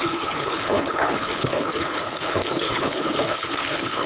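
Butter melting in a hot nonstick frying pan, giving a steady soft sizzle, with a light scrape of a plastic spatula about a second in.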